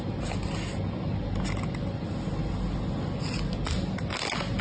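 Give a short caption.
Hands handling a plastic dome Wi-Fi security camera: faint rubbing and clicks of the housing as its lens head is turned by hand.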